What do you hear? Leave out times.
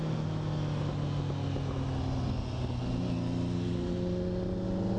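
Suzuki Hayabusa's inline-four engine heard from the rider's seat at highway speed, over steady wind rush. The engine note rises and falls several times.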